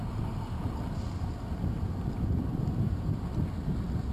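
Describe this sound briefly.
Wind buffeting a bicycle's handlebar-mounted action camera while riding on wet city streets, with a steady low rumble of road noise and motor traffic alongside.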